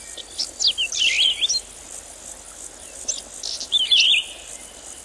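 Birdsong: short warbling phrases of high, wavering whistles, about a second in and again about four seconds in, over a steady high hiss.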